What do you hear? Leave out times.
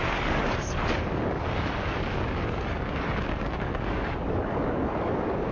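Heavy wind rushing over the camera microphone during a tandem skydive: a loud, steady roar of air that barely changes.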